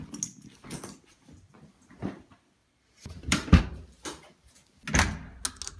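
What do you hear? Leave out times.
A door being opened and shut by its lever handle: a run of latch clicks and knocks.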